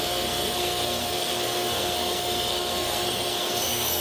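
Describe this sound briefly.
Table saw running and ripping plywood sheets: a steady motor whine with the hiss of the blade cutting through the wood.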